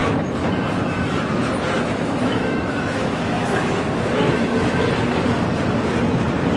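Double-stack intermodal well cars of a freight train rolling past at speed: a steady, loud rumble of steel wheels on rail with scattered clattering knocks.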